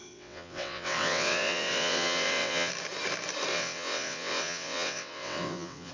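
Electric hand mixer running, its beaters working flour into a thick butter-and-egg cake batter. The motor starts about a second in with a rising whine that then holds steady, and it stops near the end.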